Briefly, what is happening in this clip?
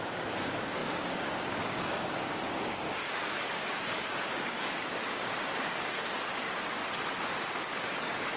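Mountain creek rushing over rocks: whitewater making a steady, dense rush.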